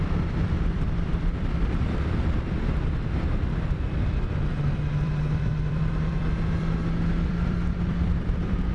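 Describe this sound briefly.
Kawasaki Z900's inline-four engine running under way.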